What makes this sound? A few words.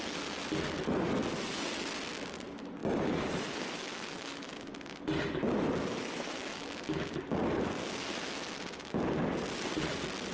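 fireworks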